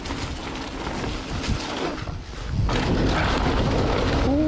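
Wind buffeting the microphone and mountain bike tyres rolling over a trail thick with dry leaves and sticks, a steady low rumble that grows louder about three seconds in as the bike picks up speed. Near the end a short pitched sound rises and falls.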